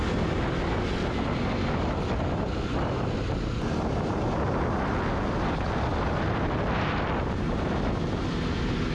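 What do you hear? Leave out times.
Motorcycle engine running steadily under way, with road and wind noise.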